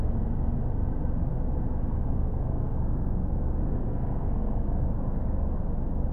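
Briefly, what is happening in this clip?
A car driving, with a steady low rumble of road and engine noise that does not change.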